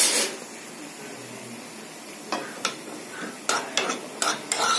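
A metal spoon scraping and clinking against a small steel pan while stirring cashews frying in ghee. There is a scrape at the start, a lull of about two seconds, then a run of quick clinks and scrapes.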